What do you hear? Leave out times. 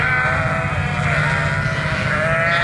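A flock of sheep bleating: long calls from several animals, overlapping and following one another throughout.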